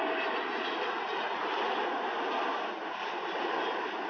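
Jet engines of a Boeing 787 airliner making a steady, loud rushing roar as it flares and touches down on the runway, loudest near the start and easing a little near the end.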